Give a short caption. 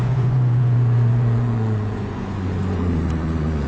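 Car engine heard from inside the cabin, running steadily with its note slowly sinking.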